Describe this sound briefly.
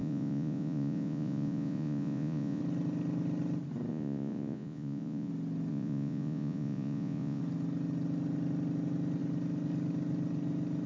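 Honda Shadow motorcycle's V-twin engine running under way.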